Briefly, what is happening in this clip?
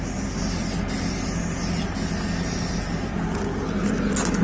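Aerosol spray-paint can hissing in several long bursts as it coats a newly welded steel pintle hitch, over a steady engine drone.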